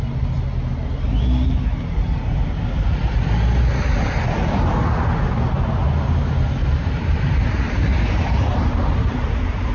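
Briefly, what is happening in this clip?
A car engine running with a steady low rumble.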